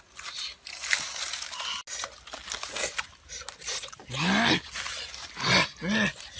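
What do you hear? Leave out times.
People eating roast chicken with their hands: chewing and smacking.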